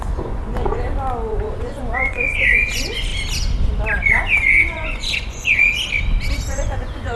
Gradnikova, Nova Gorica, Slovenia - Birds and ball
The suund was recorded in an afternoon in the city, birds are mixed with a bouncing ball and some chatting.